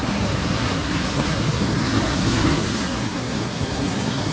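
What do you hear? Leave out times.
Sea surf washing in and out around the feet at the water's edge, a continuous rush of foaming water that swells several times as waves come in, with wind buffeting the microphone.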